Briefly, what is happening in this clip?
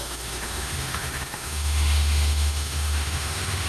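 Stuffed squid frying in hot oil in a pan, a steady sizzle.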